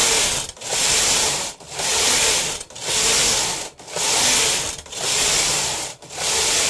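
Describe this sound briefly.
Domestic flatbed knitting machine: the carriage is swept back and forth across the needle bed, knitting two-colour punch-card pattern rows.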